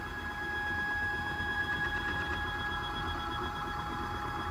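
Stepper motor driving a wooden DIY CNC carriage along a single-start 2 mm-pitch lead screw: a steady whine over a low rumble as the axis travels.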